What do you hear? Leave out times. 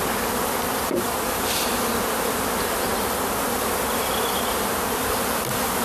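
Honeybee colony buzzing steadily over an opened hive.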